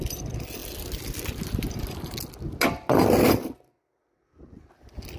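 Heavy steel chain clinking and rattling as it is handled and tossed onto a wooden trailer deck. The loudest clatter comes about two and a half seconds in, and then the sound cuts out completely for about a second.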